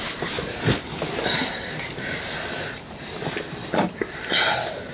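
Low-level room sound with faint, brief vocal sounds from a small child and a couple of soft knocks.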